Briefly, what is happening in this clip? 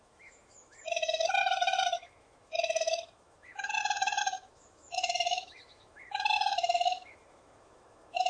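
Raccoon calling.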